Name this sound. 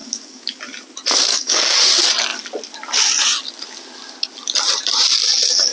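paper rustling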